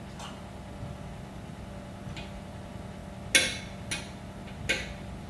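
Sharp clicks of a metal knife against a granite countertop while dough is being cut, a handful of them with the loudest just under three and a half seconds in, over a low steady hum.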